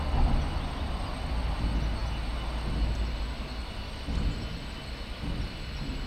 Vallbona d'Anoia, Barcelona, Spain - 2014-04-17 Calafou, outdoors
An outdoor take of sound from the Eco-Industrial, Post-Capitalist colony of Calafou.